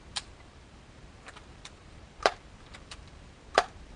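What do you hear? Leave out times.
Daisy PowerLine 901 multi-pump air rifle being pumped.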